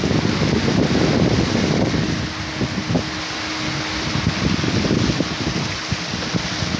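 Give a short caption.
Wind buffeting the microphone in loud, irregular gusts over a steady rushing background, with a faint steady hum that comes and goes.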